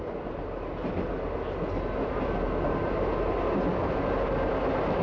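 Izuhakone Railway 1100 series (ex-Seibu 701 series) electric train running along the track, heard from inside its front cab: a steady rumble of wheels and running gear. A faint high whine joins about halfway through.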